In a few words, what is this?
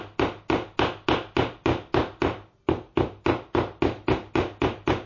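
mallet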